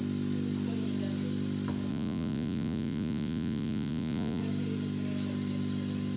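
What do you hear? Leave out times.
Refrigerator compressor running on a bench test rig, a loud steady hum that holds unchanged.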